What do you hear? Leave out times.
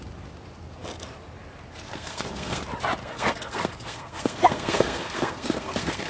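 Central Asian Shepherd dogs growling and barking at each other, with the crunch of feet moving on packed snow.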